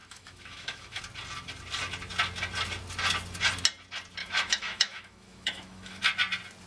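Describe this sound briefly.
Rapid metallic clicking and clinking of a socket wrench working a rusty exhaust flange nut loose, over a steady low hum.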